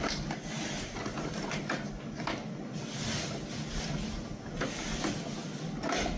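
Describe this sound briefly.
Irregular clicks and knocks of a GE MAC 2000 ECG machine's plastic housing being handled and set down on a bench, and of paper being loaded into its printer drawer.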